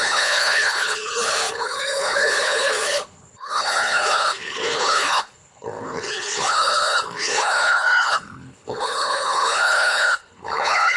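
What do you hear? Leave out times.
Pig squealing again and again.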